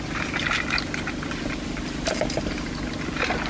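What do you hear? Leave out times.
Steady low hum of a car heard inside its cabin, with soft eating noises over it.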